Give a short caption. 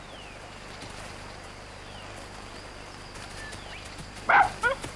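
Dingoes yelping.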